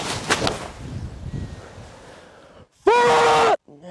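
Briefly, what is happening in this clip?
Golf swing with an eight iron off a tee: a short swelling whoosh ending in one sharp click as the clubface strikes the ball.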